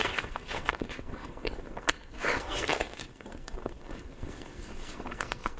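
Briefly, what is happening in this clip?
Close-miked eating sounds: a soft cream-filled dessert being bitten and chewed, with many wet mouth clicks and smacks and a few longer sucking smears.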